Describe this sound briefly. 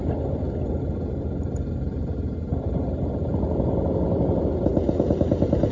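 Automatic weapons fire on a live-fire range: a continuous rattle of shots.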